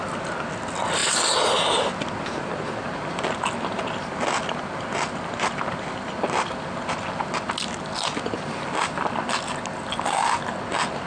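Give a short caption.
Close-miked chewing and wet mouth sounds of someone eating spicy fish curry and rice by hand: many short clicks and smacks.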